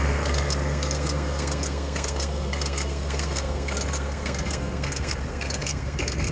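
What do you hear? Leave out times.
Tractor engine running steadily under load as it tows a compost spreader, with the spreader's mechanism rattling and clicking as it flings compost.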